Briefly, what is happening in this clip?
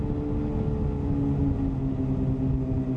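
Sea-Doo Speedster jet boat under way, its twin two-stroke engines running steadily over a rush of wind and water.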